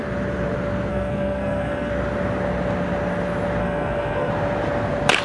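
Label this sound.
baseball bat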